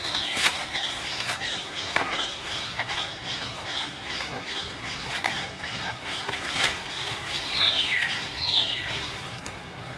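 Young long-tailed macaques squealing as they scuffle, with two loud squeals that fall in pitch near the end, over steady short high chirps.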